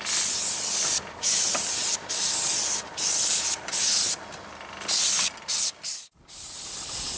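High-pressure spray gun misting clear sealant onto concrete roof tiles: a hiss in short bursts, about eight of them, each under a second long, as the trigger is pulled and released.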